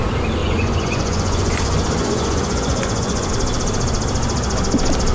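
Honeybees buzzing around an open hive box as its frames are worked. A high, fast-pulsing trill sounds over them from about half a second in until shortly before the end.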